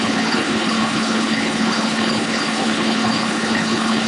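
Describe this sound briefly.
Steady machine hum with a constant low drone and an even hiss above it, unchanging throughout.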